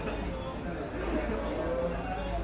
Cra 88 con Cll, Medellín, Antioquia, Colombia - Ambiente Zona Estudios Facultad de Comunicación Universidad de Medellín
Descripción: Cubículos de la Facultad de Comunicación de la Universidad de Medellín.
Sonido tónico: gente hablando, risas y música.
Señal sonora: bolsos chocando con sillas, teclado de computador, pitos de vehículos, tono de notificaciones de un celular y vehículos transitando.
Técnica: grabación con Zoom H6 y micrófono XY.
Alejandra Flórez, Alejandra Giraldo, Mariantonia Mejía, Miguel Cartagena, Santiago Madera.
Región Andina, Colombia, 24 September 2021